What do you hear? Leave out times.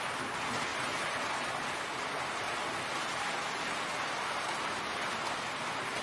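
Heavy rain pouring steadily, running and dripping off the edge of a roof.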